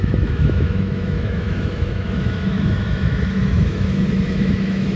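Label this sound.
combine harvester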